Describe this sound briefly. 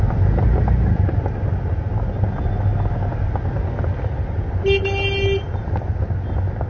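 Bajaj four-stroke auto-rickshaw engine running in slow traffic through rain-flooded streets, a steady low rumble.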